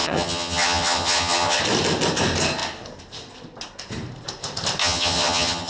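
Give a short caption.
Airsoft guns firing in rapid bursts, a fast clatter of clicks that echoes between plywood walls.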